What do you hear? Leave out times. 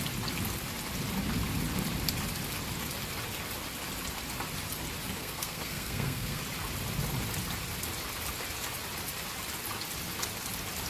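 Steady rain falling on trees and leafy undergrowth, a continuous even hiss.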